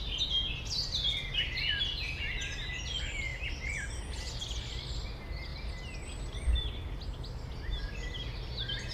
Dans le bois de Memard 73100 Aix-les-Bains, France - rouge gorge
Un rouge gorge au premier plan entouré de merles et autre oiseaux dans ce petit bois près du Jardin Vagabond, en zone péri urbaine, arrière plan de la rumeur de la ville et des bateaux sur le lac.
1 April, 11:30